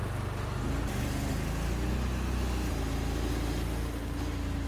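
Small boat's motor running under way, its pitch rising about a second in as it speeds up and then holding steady, with water splashing and rushing past the hull.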